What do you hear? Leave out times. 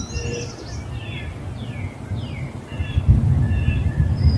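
Several songbirds singing and chirping, faint.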